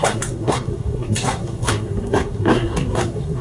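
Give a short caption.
Close-up chewing and biting of papaya salad with raw salmon and rice noodles: a run of wet mouth clicks and crunches, over a low steady hum.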